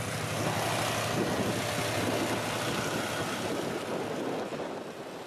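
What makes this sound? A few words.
engine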